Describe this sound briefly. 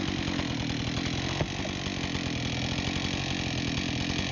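Husqvarna 576 XP two-stroke chainsaw with a 24-inch bar running at a steady engine speed.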